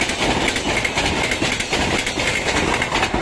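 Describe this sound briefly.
Express train passing at about 130 km/h.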